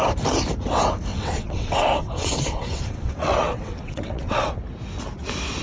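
A person eating piping-hot cheese gratin with chopsticks, slurping and huffing out short, sharp breaths through the mouth to cool the hot food, in a string of about ten noisy puffs with a longer breath out near the end.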